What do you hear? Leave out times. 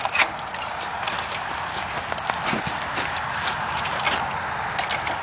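Water from a hose running into a plastic tub of broken ice.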